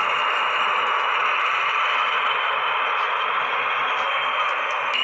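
H0-scale model SM42 diesel shunter running along the layout track: a steady whirring hiss from its motor and wheels, with a faint whine that rises slightly in pitch.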